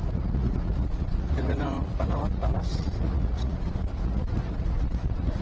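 Wind buffeting the microphone on the deck of a moving creek boat, a heavy low rumble; a voice speaks briefly about one and a half seconds in.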